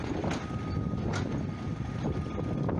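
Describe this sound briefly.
Heritage passenger train hauled by a Class 31 diesel, heard from a coach window: the coach wheels rumble and click over rail joints, with a steady thin whine.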